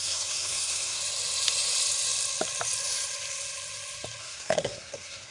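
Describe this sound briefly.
Cooking oil poured onto chopped red onions in a hot metal pot, sizzling steadily.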